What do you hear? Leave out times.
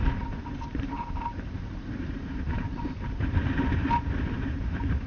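Wind buffeting the camera microphone as a low, uneven rumble that rises and falls in gusts.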